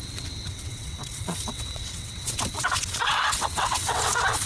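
Buff Orpington chickens squawking and clucking in a short flurry of agitated calls that starts about halfway in, the sound of a squabble within the flock.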